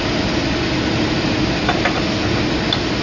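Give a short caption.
Steady workshop machine hum with scattered sharp metal taps and clinks as a steel kingpin is worked into a forklift steering axle's bushed knuckle.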